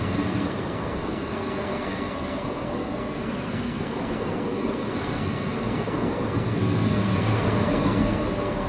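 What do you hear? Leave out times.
Commuter train moving alongside a station platform.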